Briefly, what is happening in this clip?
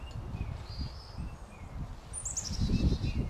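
Wild birds calling.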